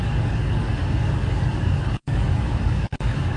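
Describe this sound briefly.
Steady outdoor background noise, a low rumble under a hiss, broken by a few brief drop-outs where the sound cuts out completely.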